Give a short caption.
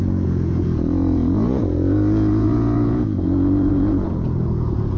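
1991 Honda XR200R's air-cooled single-cylinder four-stroke engine running while the bike is ridden, its pitch rising and falling over and over as the throttle is opened and closed.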